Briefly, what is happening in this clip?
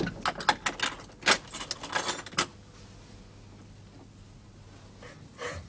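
A bunch of keys jangling and a lock clicking as a door is locked.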